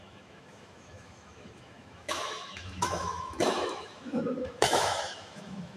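Badminton rally: four sharp racket hits on the shuttlecock, coming about one and a half seconds in and spread over under three seconds, each ringing out briefly in the hall.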